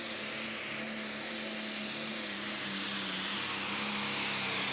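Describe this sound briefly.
Pulling tractor's engine at full throttle under heavy sled load: one steady high engine note that sags slowly in pitch and grows louder as the tractor comes closer.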